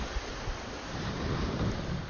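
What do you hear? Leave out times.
Whitewater rapids rushing and churning around a kayak, close to the microphone, with wind noise buffeting the mic.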